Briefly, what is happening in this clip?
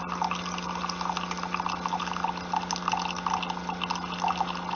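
Keurig single-serve coffee maker brewing: a few quiet clicks and knocks.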